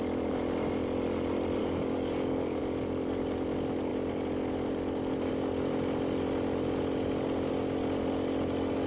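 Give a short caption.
Honda Grom's 125 cc single-cylinder four-stroke engine running at a steady cruise, its exhaust loud, with the pitch holding even throughout.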